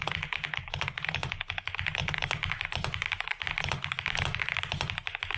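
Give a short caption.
Fast, continuous typing on an FL-Esports OG87 mechanical keyboard with pre-lubed linear switches and PE foam inside, broken by a few brief pauses. The spacebar is louder than the other keys and rattles a little, a sign of its uneven factory stabilizer lube.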